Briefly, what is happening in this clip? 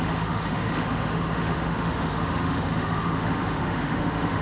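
Vehicle engine idling with a steady low hum, heard from inside a vehicle cab.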